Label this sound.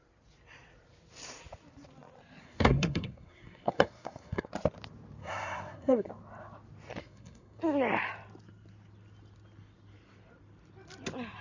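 phone handling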